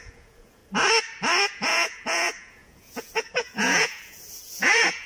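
Wild waterfowl calling: loud nasal quacking-honking calls, each under half a second, in runs of about two a second, with a quicker flurry of shorter calls about three seconds in.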